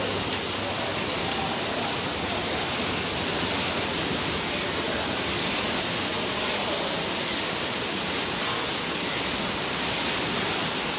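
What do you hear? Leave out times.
Canning production line machinery running, heard as a steady, loud hiss with no distinct rhythm or separate clanks.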